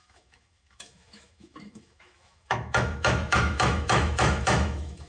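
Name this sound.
hammer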